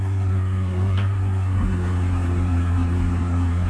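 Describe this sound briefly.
Caterpillar tracked excavator's diesel engine running steadily, with a constant low hum.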